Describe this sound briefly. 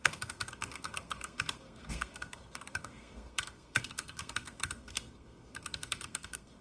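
Typing on a Noir N1v2 mechanical keyboard: quick key clacks in bursts, with short pauses between them.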